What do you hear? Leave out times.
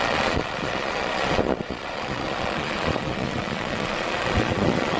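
Diesel engine of a New Holland TV6070 tractor running while its hydraulic boom mower arm is worked.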